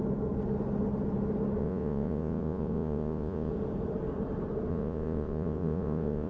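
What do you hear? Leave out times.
Steady low engine hum with a few fixed tones, holding unchanged throughout.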